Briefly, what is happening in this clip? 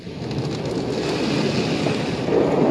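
D&S IQ touch-free car wash spraying foam onto the car, heard from inside the cabin as a rushing hiss on the glass and body.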